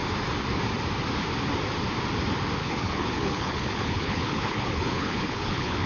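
Steady, loud rush of a fast mountain stream cascading over rocks.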